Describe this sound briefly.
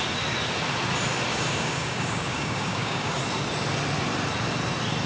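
Steady outdoor background noise.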